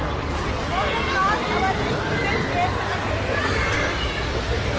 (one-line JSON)
{"title": "wien-stadlau, wheel of fortune", "date": "2010-09-24 17:06:00", "description": "wheel of fortune at the stadlauer kirtag annual fair 2010", "latitude": "48.22", "longitude": "16.45", "altitude": "156", "timezone": "Europe/Vienna"}